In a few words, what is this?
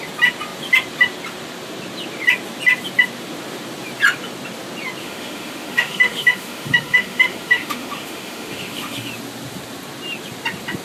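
chicken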